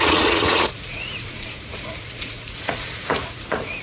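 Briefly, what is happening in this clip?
Popcorn tossed in a pot by shaking it, giving two spells of loud dry rattling and rustling with sudden starts and stops.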